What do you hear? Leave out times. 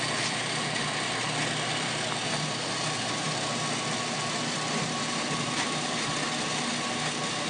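Fuel dispenser pump running with a steady hum as fuel is dispensed.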